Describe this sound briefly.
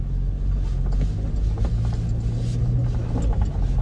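Toyota FJ Cruiser's 4.0-litre V6 running steadily at low speed on a rough gravel track, heard from inside the cab, with a low rumble from the tyres and suspension and a few short knocks.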